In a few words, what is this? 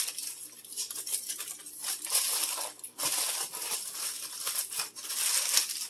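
aluminium foil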